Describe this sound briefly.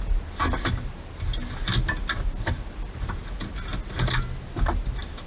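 Scattered clicks, knocks and rattles of a car seatbelt strap and its metal latch plate being handled and pulled out.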